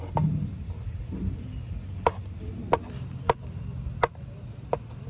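Kitchen knife chopping boiled egg white on a wooden cutting board: about seven sharp taps of the blade striking the board at an uneven pace.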